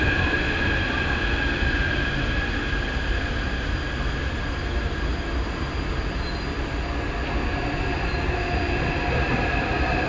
Tamsui District, New Taipei City - Tamsui Line (Taipei Metro)
from Zhuwei Station to Tamsui Station, Binaural recordings, Sony PCM D50 + Soundman OKM II